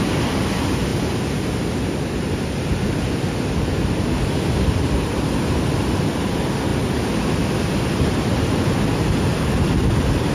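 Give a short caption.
Ocean surf washing in steadily on a beach, with wind rumbling on the microphone.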